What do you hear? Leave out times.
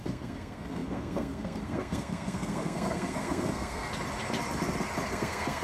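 Railway coaches and wagons rolling past close by: a steady rumble of steel wheels on the rails with clickety-clack.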